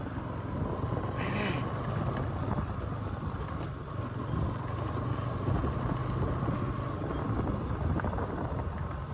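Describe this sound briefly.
Bajaj Pulsar NS200 motorcycle engine running under load on a very rough, broken road.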